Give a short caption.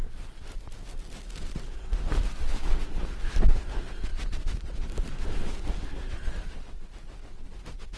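Outdoor ambience with uneven low rumble, like wind buffeting the microphone, and a few faint knocks and rustles.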